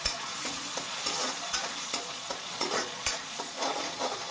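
Onion-tomato masala sizzling in hot oil in a metal kadhai while a steel spatula stirs and scrapes it, with a few sharp clinks of the spatula against the pan.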